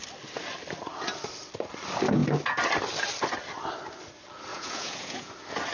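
Long-handled tools scraping and clinking against a metal wheelbarrow tray as chopped straw is stirred and shovelled into it, in irregular scrapes and rustles, loudest about two and a half seconds in.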